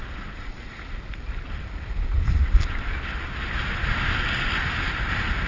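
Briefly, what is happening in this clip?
Snowboard sliding through powder snow, the base hissing in swells as the rider turns, over the low rumble of wind on the helmet camera's microphone.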